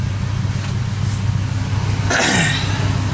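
A steady low drone inside the cab of a 2001 Ford F-150 whose 5.4-litre Triton V8 is idling. A person coughs once, about three-quarters of the way through.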